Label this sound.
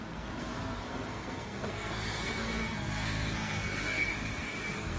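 vehicle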